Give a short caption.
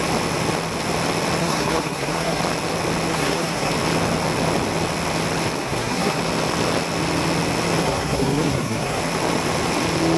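Steady drone of a radio-controlled model aircraft's motor and propeller, picked up by the camera riding on it, under a constant rush of wind noise.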